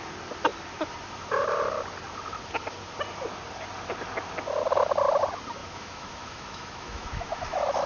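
Silkie chickens giving three soft, low clucking calls, each about half a second long, with light clicks in between.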